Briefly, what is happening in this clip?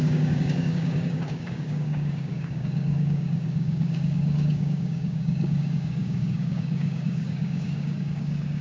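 Off-road vehicle engines, a Ford pickup and a lifted Jeep Wrangler, running at low revs as they crawl over a steep, rocky dirt trail.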